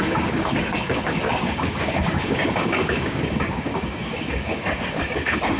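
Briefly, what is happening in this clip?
LHB passenger coaches of an express train passing at full speed.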